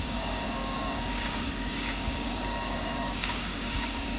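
Small cooling fan of a RasPad 3 Raspberry Pi 4 tablet running, held in the fingers: a steady whir with a low hum and a faint high whine. The fan itself is fairly quiet; the tablet's case makes it loud when it sits in it.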